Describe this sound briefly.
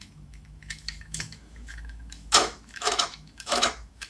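Plastic parts of a toy remote-control hand controller being handled and fitted together: faint handling noise with a single low thump.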